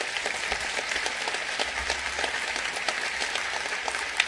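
Audience applauding, many hands clapping together.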